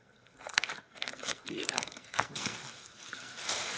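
Plastic grocery packaging and bags crinkling and rustling as they are handled. It starts as scattered sharp crackles about half a second in and thickens into a continuous rustle over the second half.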